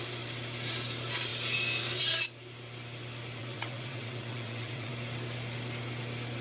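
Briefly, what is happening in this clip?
Bandsaw running with a steady motor hum while its blade cuts a curve through a wood board, a loud hissing rasp.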